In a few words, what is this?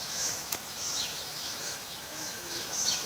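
bird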